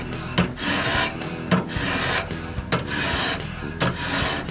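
Sharpening stone of a guided fixed-angle knife-sharpening system drawn repeatedly along a steel knife edge: a steady run of rasping strokes, about two a second.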